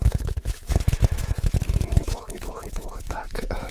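Close, unintelligible whispering right into a studio microphone, with soft low thumps and rubbing from the mic being touched or breathed on.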